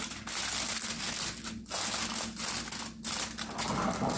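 Aluminium foil crinkling in irregular bursts as hands press and crimp it down around the rim of a baking dish.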